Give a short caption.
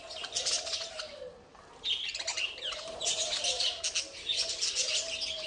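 A flock of budgerigars chattering and chirping nonstop, a dense twittering of many birds at once.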